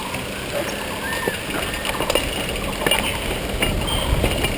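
Mountain bike rolling downhill on asphalt, its tyre and wind rumble building toward the end, with scattered clicks and rattles from the bike.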